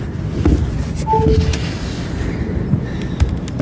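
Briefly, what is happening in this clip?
Scattered light clicks and taps from handling things at a desk with a laptop.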